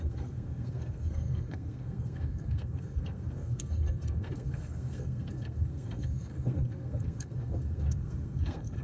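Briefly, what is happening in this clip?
Car driving on a rough dirt road, heard from inside: a steady low rumble of engine and tyres, with scattered rattles and knocks as it goes over bumps.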